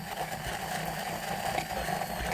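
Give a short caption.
Stick blender running in a glass jug, puréeing banana, sugar and cream.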